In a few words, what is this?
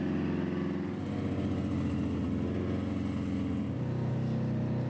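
snowmobile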